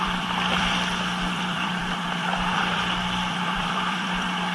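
Steady low hum of a boat's motor running, with a faint even hiss above it.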